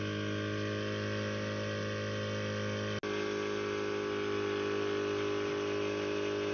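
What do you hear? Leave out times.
Passenger motorboat's engine running steadily at cruising speed, a constant drone.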